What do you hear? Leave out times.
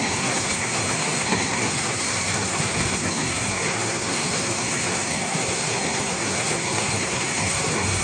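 Military helicopter running on the ground with its rotor turning: a steady turbine whine over continuous rotor and engine noise.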